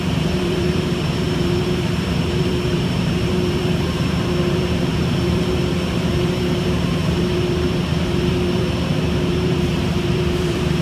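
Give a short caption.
Steady drone of running panel-saw shop machinery and dust extraction, with a hum that pulses at an even rate and a faint high whine.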